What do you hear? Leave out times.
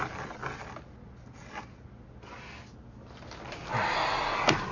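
A man's breathing and small rustles of movement on a sofa.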